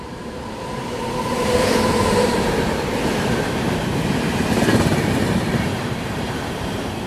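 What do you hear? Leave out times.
Indian Railways WAP-7 electric locomotive and its train of coaches passing at speed, wheels clattering over the rails.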